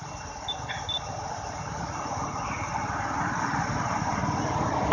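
Low rumble of a motor vehicle approaching, growing steadily louder, over a steady high insect drone. A few short high chirps come about half a second in.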